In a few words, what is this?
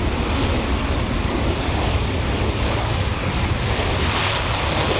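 jet engine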